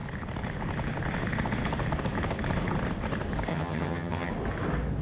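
Footsteps and suitcase wheels rolling and rattling over paving and tiles, a dense irregular clatter with a low rumble.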